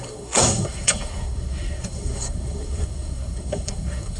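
Metal knock from handling the mini lathe's tailstock tooling while swapping the drill chuck for the live center: one sharp clunk about half a second in, then a few light clicks over a low rumble.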